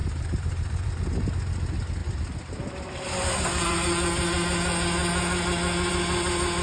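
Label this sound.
truck engine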